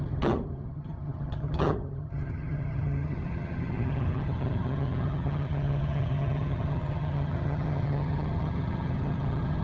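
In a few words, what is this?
diesel engine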